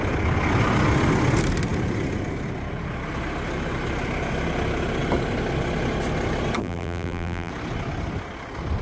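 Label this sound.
truck engine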